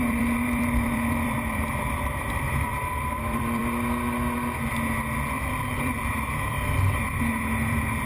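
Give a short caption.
Racing motorcycle engine heard from onboard at track speed, its revs climbing and dropping as the rider shifts gears and backs off for corners, over heavy wind rush on the microphone.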